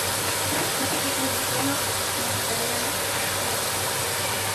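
Battered mushrooms frying in hot oil in a wok, giving a steady, even sizzle.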